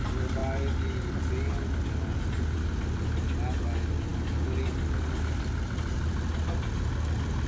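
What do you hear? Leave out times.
A large engine running steadily at idle with a deep, even drone that does not change. Faint voices sound in the background.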